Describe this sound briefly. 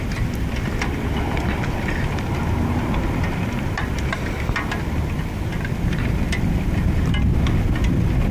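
Outdoor storm ambience.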